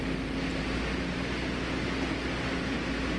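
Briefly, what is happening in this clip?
Engine of a heavy work truck running steadily under load as it slowly pulls a log cabin on a trailer.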